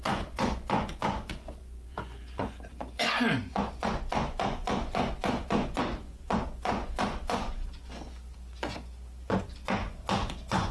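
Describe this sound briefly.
Small hammer tapping wooden window trim into place along a window sash.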